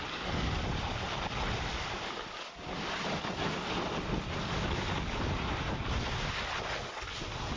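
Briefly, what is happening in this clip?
Wind rushing over the camera's microphone while a splitboard slides and carves down a snow slope. It is a steady, loud rushing noise that dips briefly a few times.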